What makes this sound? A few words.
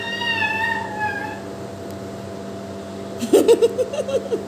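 kitten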